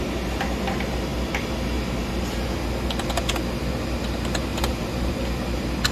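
Typing on a computer keyboard: scattered key clicks, a few at a time in short runs, over a steady low hum.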